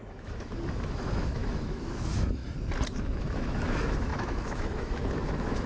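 Mountain bike rolling fast down dirt singletrack: steady tyre and wind noise buffeting the helmet or chest camera's microphone, with a few sharp clatters from the bike about two and a half seconds in and again near the end.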